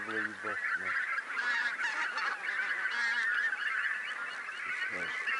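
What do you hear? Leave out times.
A flock of geese honking, many calls overlapping in a continuous chorus.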